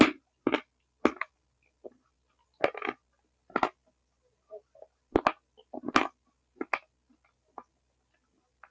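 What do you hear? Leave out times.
Close-miked eating sounds: chewing, smacking and wet mouth noises in short, sharp bursts at irregular intervals. They come through a headset microphone the uploader blames for turning the ASMR into a gurgling like a dying frog.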